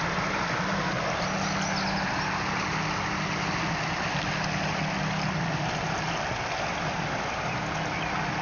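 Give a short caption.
Steady rush of a creek flowing under the bridge, with a low steady hum underneath.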